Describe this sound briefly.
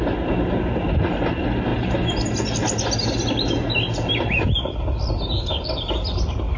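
A heritage diesel multiple unit runs away along the line, its rumble fading into the distance, while songbirds chirp and sing throughout.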